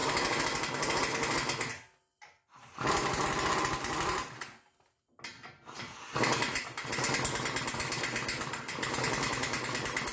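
A power tool with a fast rattle runs the brake caliper's mounting nuts on to snug them up. It runs in three bursts, the last one the longest, with short pauses between.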